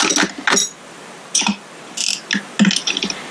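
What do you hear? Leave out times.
Ratcheting wrench clicking as nuts are backed off an outboard starter solenoid, mixed with knocks of metal parts being handled.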